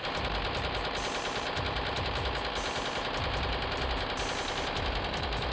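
Rapid automatic gunfire, machine guns firing in long sustained bursts: the sound of a firefight.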